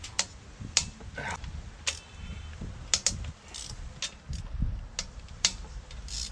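Irregular metallic clicks and knocks of hand tools and loose metal parts being handled while a Mitsubishi 4G93 MIVEC engine's camshafts and cylinder head are taken off, over a low steady rumble.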